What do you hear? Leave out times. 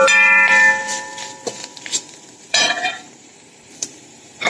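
Perforated metal spatula scraping and striking a metal wok while stir-frying clam meat, in irregular strokes, the wok ringing briefly after the harder knocks.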